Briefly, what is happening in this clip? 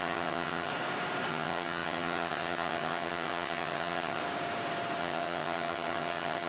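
A 200 hp induced-draft fan, belt-driven through a Flux Drive magnetic sheave coupling from its 1800 RPM motor, running at part speed during a slow ramp-up: a steady rush of air and machinery noise. A faint whine sags slightly in pitch through it.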